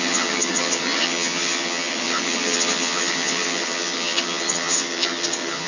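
Scattered light metallic clicks and taps of Kawasaki ZX130 clutch plates, steel and friction in turn, being fitted by hand into the clutch hub, with a small cluster around the middle and another near the end.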